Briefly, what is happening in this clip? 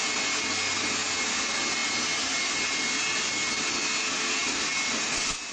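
Handheld 600-watt electric blower working as a vacuum cleaner.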